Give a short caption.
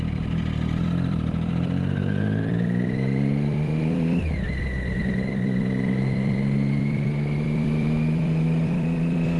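Triumph Street Triple 675R's inline three-cylinder engine through an Akrapovic exhaust, pulling through the gears.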